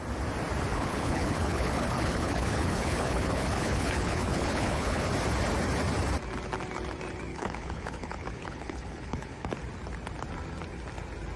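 Flood-swollen river rushing in whitewater spate: a loud, even rush of water. About six seconds in it cuts to a quieter rush of a wide flooded river, with scattered sharp ticks over it.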